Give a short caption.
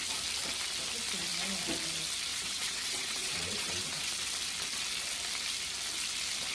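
Cheese-stuffed beef burgers frying in a skillet, sizzling steadily in their own juices with no oil or butter.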